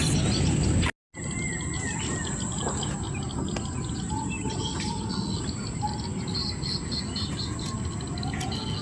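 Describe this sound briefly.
Mangrove forest ambience: scattered bird chirps over a steady high-pitched insect buzz.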